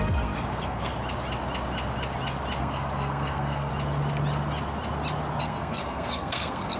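Outdoor ambience with a small bird chirping, short high calls repeated about three times a second. A faint low hum runs through the middle, and a single sharp click sounds near the end.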